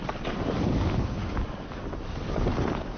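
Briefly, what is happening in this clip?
Wind rushing over a skier's action-camera microphone with a low rumble.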